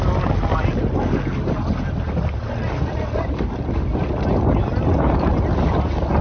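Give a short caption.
Wind buffeting the microphone, a steady low rumble over the wash of choppy water around a small boat under way.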